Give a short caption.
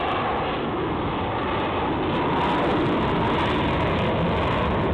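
F-22 Raptor fighter jet's twin Pratt & Whitney F119 afterburning turbofans, heard as a loud, steady jet rush as the aircraft flies a display overhead.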